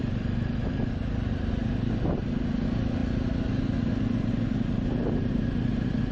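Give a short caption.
Jawa 42's single-cylinder engine running steadily at low road speed in traffic, heard from the rider's seat along with road and wind noise, with a few faint knocks.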